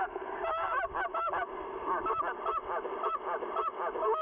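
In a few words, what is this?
geese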